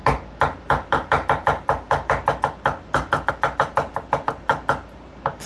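Chef's knife chopping garlic cloves on a wooden cutting board: a quick, even run of knocks, about five a second, stopping about five seconds in, followed by two lighter taps.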